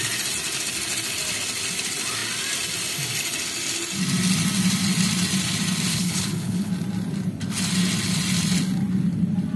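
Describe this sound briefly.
The small electric motor and gear drive of a homemade miniature tractor with a rotavator attachment, running steadily with a mechanical whir.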